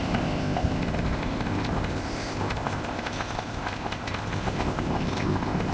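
Steady low rumble of an idling vehicle engine, with scattered light clicks over it.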